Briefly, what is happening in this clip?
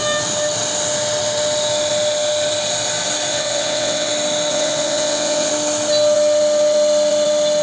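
CNC router spindle running with a small carving bit cutting a relief design into a wooden board: a steady high whine over the noise of the cut.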